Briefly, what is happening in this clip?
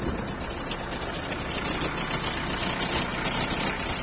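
Diesel engines of a trailer concrete pump and a ready-mix truck running steadily.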